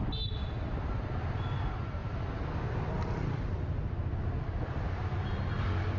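Riding a motorbike through traffic, heard through a bike-mounted action camera's microphone: steady rumbling wind and road noise with surrounding traffic. Short high-pitched tones sound about half a second in and again near the end.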